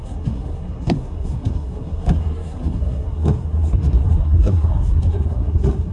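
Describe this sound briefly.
Car driving slowly over a snowy road, heard inside the cabin.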